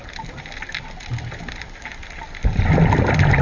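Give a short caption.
Scuba diver's regulator breathing underwater.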